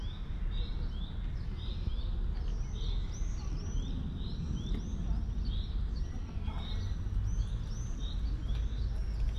all the mornings of the ... - jun 8 2013 saturday 09:19